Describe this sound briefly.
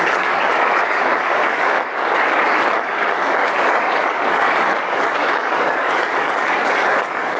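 A standing audience applauding in a hall: sustained, steady clapping from many hands.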